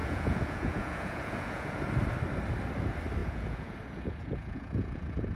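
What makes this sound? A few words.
tractor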